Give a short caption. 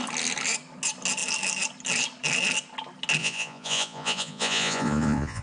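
Water from a tap pouring into a stainless-steel sink over salted rounders.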